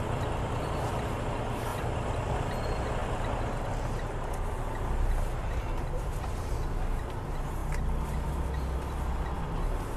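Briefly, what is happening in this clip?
Freightliner Cascadia semi-truck's diesel engine running steadily at low revs.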